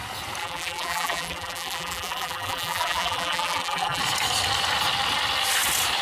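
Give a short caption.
Radio-controlled Unimog model truck driving over dirt: the electric drive and gearbox whine steadily, getting louder as the truck comes closer.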